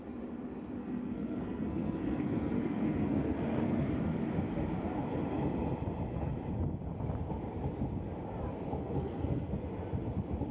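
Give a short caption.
Electric-locomotive-hauled passenger train running into a station.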